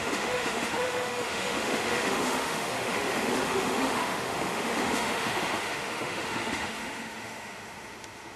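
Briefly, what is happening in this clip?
Seibu 20000 series electric multiple-unit train passing close by as it pulls out of a station: steady rolling of wheels on rail with clicks over the rail joints.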